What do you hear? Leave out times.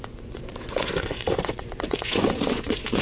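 Footsteps crunching on ice-glazed snow.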